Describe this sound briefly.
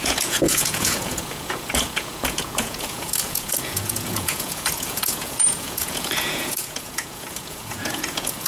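Scattered small clicks and light metallic clinks of hands working screws and small parts on an RC truck chassis while removing its motor, with a few sharper taps.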